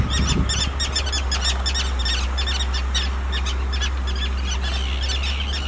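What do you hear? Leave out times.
Common tern colony calling: many short, harsh calls overlapping in a dense, continuous chatter. A steady low rumble sits underneath.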